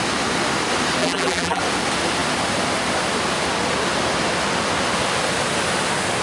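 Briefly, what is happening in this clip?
Steady rushing of the 9/11 Memorial South Pool waterfall, water pouring down the granite walls of the reflecting pool.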